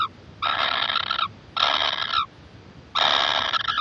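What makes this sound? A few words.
bird chicks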